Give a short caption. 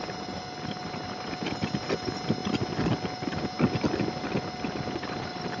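Road noise from a vehicle cruising at freeway speed, heard through a dash camera's microphone. A steady mid-pitched whine runs under frequent, irregular knocks and rattles.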